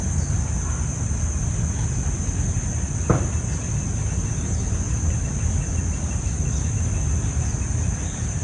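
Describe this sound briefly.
Insects trilling at one steady high pitch over a low rumble of outdoor ambient noise.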